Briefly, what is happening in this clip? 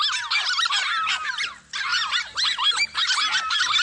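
Several dogs barking and yelping frantically over one another in a continuous, chaotic din.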